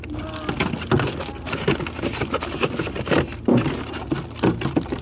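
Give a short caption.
Irregular plastic clicks and knocks as a replacement part is pushed and snapped by hand into a Whirlpool refrigerator's air diffuser housing.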